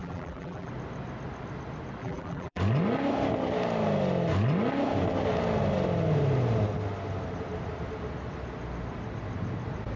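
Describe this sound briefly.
Corvette LT1 6.2-litre V8, swapped into a Lancer Evolution X, accelerating hard.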